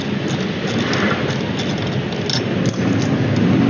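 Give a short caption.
Scattered light metallic clicks and clinks, as of small hand tools or metal parts being handled, over a steady low rumble.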